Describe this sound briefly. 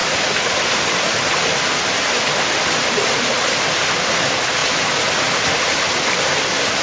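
Steady, even hiss of water still falling and running beneath the ice of a mostly frozen waterfall.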